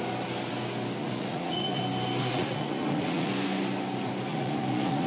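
Wooden boat's engine running steadily, heard from inside its wheelhouse while under way through rough, windy sea, with a hiss of wind and water over the engine's drone. A faint thin high tone comes in about one and a half seconds in and lasts about a second and a half.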